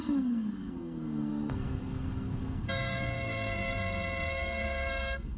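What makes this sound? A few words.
vehicle horn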